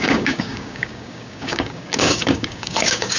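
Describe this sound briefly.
Spring-loaded desoldering pump (solder sucker) being cocked and fired again and again while the pins of an IC are desoldered from a circuit board: a series of sharp, irregular snaps.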